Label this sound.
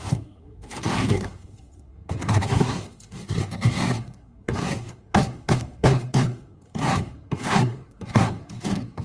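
frost scraping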